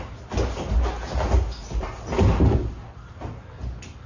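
Feet stepping and scuffing on foam wrestling mats and bodies thudding onto the mat as two wrestlers drill a takedown, a series of dull thumps with the heaviest about two and a half seconds in.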